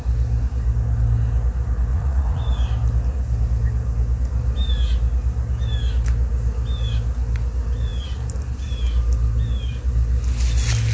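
A bird calling with short, high, falling notes, seven in all, repeated about once a second from the middle on, over a steady low rumble. A crackling rustle starts near the end.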